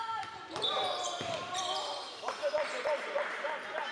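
Basketball game in a gym: a ball dribbled on the court floor, with three bounces in quick succession near the end, amid shouting voices of players and spectators, and a short high squeal about a second in.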